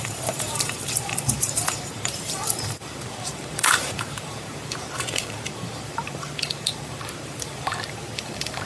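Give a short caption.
Sharp plastic clicks and taps as small paint pots, a slime activator bottle and a small plastic cup are handled over a glass bowl.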